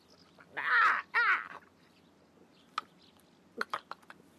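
A gull gives two harsh squawks about half a second in, then a few light pecking taps follow, as it pecks at rotten wood for woodlice.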